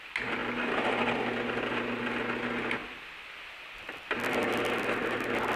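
Benchtop drill press motor switched on and off, running in two short spells of about two and a half seconds and then a second and a half with a steady hum, each starting and stopping abruptly.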